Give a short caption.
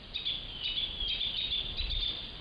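Woodland chirping.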